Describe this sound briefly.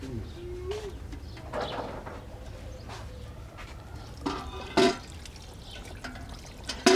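Sharp knocks and clicks of things being handled, with birds calling.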